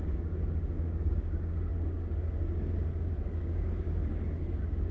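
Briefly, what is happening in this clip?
Car engine and road noise heard from inside the cab while driving at a steady cruise: a constant low rumble with no rise or fall in speed.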